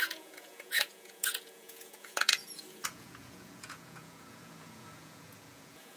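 Small sharp metallic clicks and clinks of screws and a drill driver bit being worked into a wooden speaker baffle, a handful of separate ticks over the first two and a half seconds. A low steady hum follows from about three seconds in.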